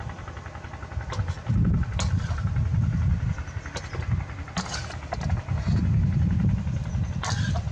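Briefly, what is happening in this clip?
A metal spatula scrapes and clinks against a steel wok as stir-fried duck and vegetables are stirred and scooped onto a metal tray.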